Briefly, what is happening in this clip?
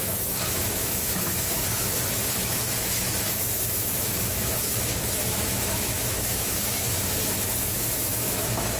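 Steady mechanical hum with an even hiss behind it.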